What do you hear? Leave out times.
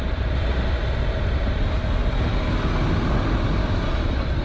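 Honda NC700X parallel-twin motorcycle engine running steadily while riding through curves, mixed with wind rush on the onboard microphone.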